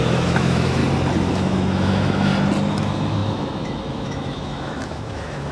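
A faint, low vehicle engine hum that fades out about three and a half seconds in.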